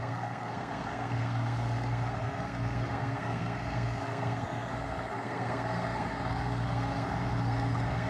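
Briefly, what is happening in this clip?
Arbos 125 combine harvester's Perkins six-cylinder diesel engine running steadily as the machine harvests wheat: a constant low drone that grows gradually louder as it comes closer.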